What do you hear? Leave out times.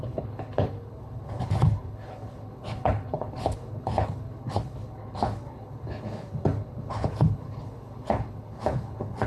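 Chef's knife cutting peeled raw potatoes on a plastic cutting board.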